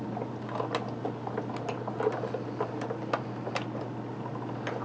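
Big Shot hand-cranked die-cutting and embossing machine turning, drawing an embossing folder and cutting plate through its rollers, with scattered light clicks and knocks.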